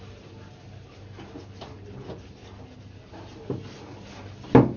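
Hand-cleaning of a stainless-steel gas stove's front panel: faint rubbing and a few light clicks, then one sharp metallic knock near the end.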